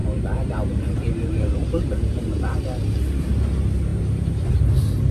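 An engine running with a steady low rumble that grows louder near the end, with faint voices over it.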